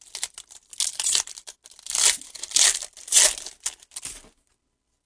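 Foil Pokémon trading-card booster pack wrapper being torn open and crinkled by hand, in a run of rustling bursts that stop about four and a half seconds in.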